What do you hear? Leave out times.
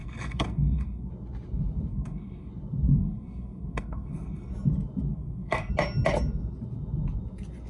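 Ground coffee being scooped and stirred with a plastic coffee scoop in a plastic container: soft scraping and small clicks.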